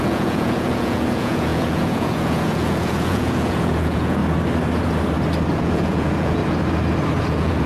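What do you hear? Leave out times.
Engine of a wooden river tour boat running steadily under way, a constant low hum with a broad rush of noise around it.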